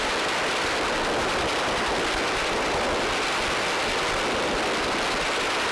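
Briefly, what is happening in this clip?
Loud, steady rushing noise of a hovering search-and-rescue helicopter heard at its open cabin door during a hoist operation: rotor and engine noise mixed with rotor-wash wind.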